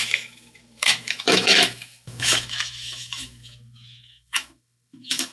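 Paper crinkling and rustling in short, crisp bursts as a printed paper airplane with an LED strip taped along its wings is folded and handled. The loudest burst comes about a second in.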